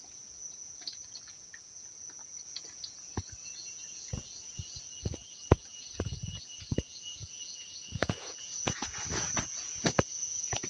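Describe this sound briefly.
Insects chirring steadily in a high, even trill.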